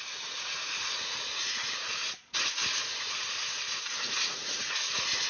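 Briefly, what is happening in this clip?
Compressed-air blow gun hissing as it is blown across a circuit board.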